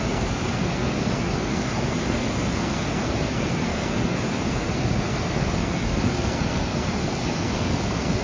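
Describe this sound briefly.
Waterfall plunging over a rock face into a pool.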